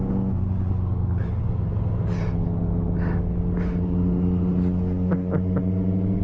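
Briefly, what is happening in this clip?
Motorcycle engines running at steady cruising revs, heard from the saddle under a rush of wind.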